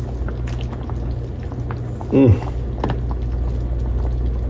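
A ladle dipping and clinking softly in a pot of thick soup, with faint liquid sounds over a low steady hum. About halfway through, a short vocal sound slides steeply down in pitch, the loudest moment.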